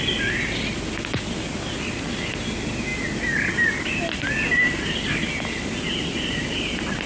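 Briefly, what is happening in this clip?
Outdoor birdsong: many small birds chirping and twittering over a steady background hiss, with a few sharp isolated clicks.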